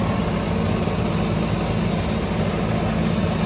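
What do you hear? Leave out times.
Pickup truck engine idling steadily, heard at the open hood.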